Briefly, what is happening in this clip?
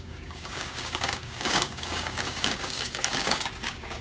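Paper fast-food bag rustling and crinkling as it is handled and opened, with a paper-wrapped food item pulled out of it.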